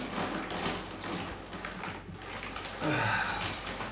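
Clear plastic bag crinkling and rustling against cardboard as a heavy differential is lifted out of its box. About three seconds in comes a short, louder grunt whose pitch falls.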